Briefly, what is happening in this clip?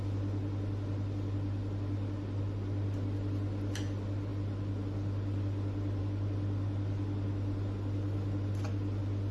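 Steady low electrical hum with a few overtones, unchanging throughout, with a few faint clicks.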